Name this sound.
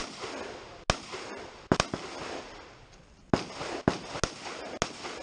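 rifle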